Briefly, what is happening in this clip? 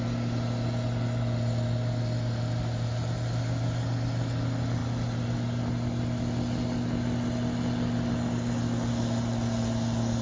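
Heavy diesel engine running steadily under load as a loader-mounted Tenco snow blower throws snow into a dump truck, a constant low drone with the rush of the blower under it.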